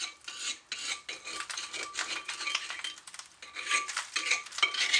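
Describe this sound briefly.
Wire brush scrubbing rust off a 2004 Jeep Liberty's rear brake rotor: rapid, continuous metal-on-metal scraping, broken by a few short pauses.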